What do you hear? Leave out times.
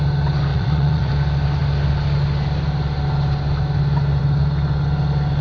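Contest 50 sailing yacht's inboard diesel engine running steadily under way, an even low drone that holds at one pitch.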